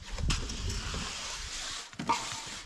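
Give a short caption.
A mason's trowel working wet cement, scraping and clinking.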